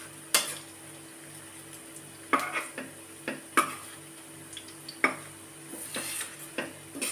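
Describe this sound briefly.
A spoon scraping and clinking irregularly against a kadhai (wok) as kofta balls are turned while they shallow-fry, with a faint sizzle of oil underneath.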